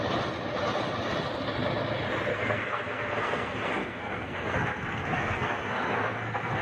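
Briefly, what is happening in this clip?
Tractor-driven chaff cutter running under load as dry maize stalks are fed in by hand, its blades chopping them and blowing the chaff up the delivery pipe, with the tractor engine running beneath. The sound is loud and steady throughout.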